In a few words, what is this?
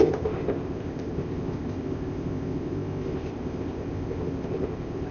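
helium tank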